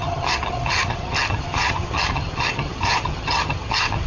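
Ratchet wrench clicking in an even rhythm, a little over two clicks a second, as it drives a cylinder stud fully into a Solex engine block by a nut and lock-nut.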